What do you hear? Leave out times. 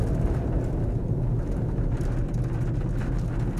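Strong wind from a nearby tornado blowing steadily around a vehicle, a dense low rumble heard from inside the cab, with light ticking of rain against the windshield.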